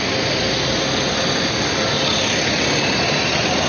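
Steady city-centre hum of distant road traffic, even throughout with no single event standing out.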